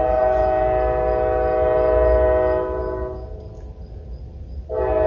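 Train horn sounding two long blasts, each a steady chord of several notes held together: the first lasts about three and a half seconds, the second begins near the end.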